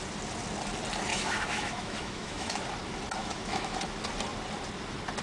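Skateboard rolling along a roadside pavement: a few sharp clicks and knocks, the loudest about three seconds in, over a steady low background noise.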